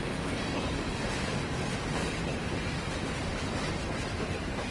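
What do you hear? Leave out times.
Norfolk Southern coal hopper cars rolling past on the rails, a steady heavy rumble with occasional wheel clacks.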